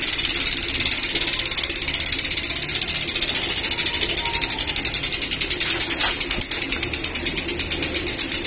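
Three-pawl RT freehub on a coasting bicycle rear wheel, ratcheting in a rapid run of even clicks. The clicks slow as the wheel winds down until single clicks stand apart near the end, the wheel still spinning freely after more than a minute.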